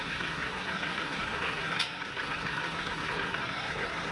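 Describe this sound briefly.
Stationary diesel engine of a home-made band sawmill running steadily, with no cutting under way.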